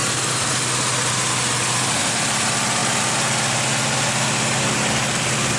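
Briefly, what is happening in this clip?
A 1971 Ford Mustang's V8 idling steadily.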